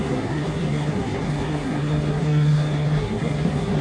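Steady low mechanical hum with a faint even hiss behind it.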